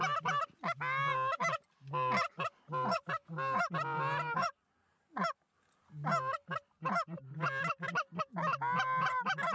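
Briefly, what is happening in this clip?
Canada goose calls blown hard and fast, imitating honkers.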